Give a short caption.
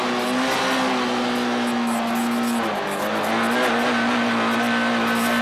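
Race car engine running hard at high revs, heard from inside the cabin.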